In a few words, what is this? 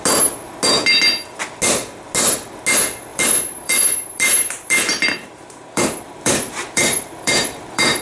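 hammer on anvil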